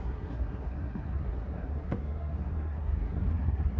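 Steady low outdoor rumble of background noise, with a faint click about two seconds in.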